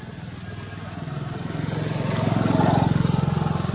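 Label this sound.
engine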